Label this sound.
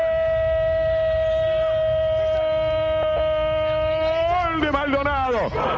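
commentator voice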